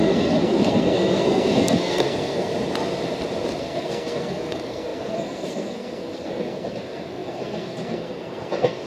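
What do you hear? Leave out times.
Eight-car JR Central 211 series electric train pulling away from a station platform and gathering speed.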